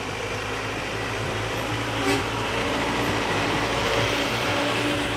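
A motor vehicle engine running steadily, a low hum with a few steady tones over a hiss, with one short knock about two seconds in.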